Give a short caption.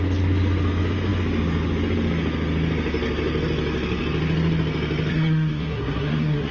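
Heavy earthmoving machine's diesel engine running steadily.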